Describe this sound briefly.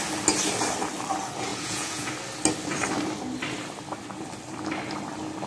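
Chicken curry with potatoes sizzling in oil in a pan as it is stirred, with a few sharp knocks of the utensil against the pan.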